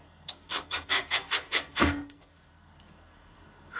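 A hand tool rasping quickly back and forth against a workpiece: about eight strokes in a second and a half, the last one the heaviest. A short sharp sound follows near the end.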